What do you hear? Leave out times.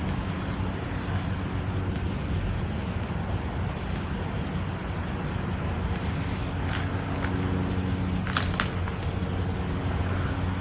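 Crickets trilling continuously at a high, steady pitch, with a low rumble of breeze on the microphone.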